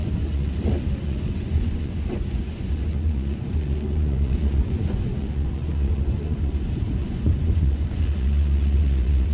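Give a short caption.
Steady low rumble of road and engine noise inside a car driving on a wet freeway, with the hiss of tyres on wet pavement.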